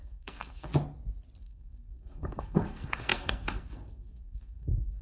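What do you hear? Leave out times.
Irregular rustling, scuffing and light thumps as a Maine coon kitten pounces and bats at a feather wand toy on a backdrop.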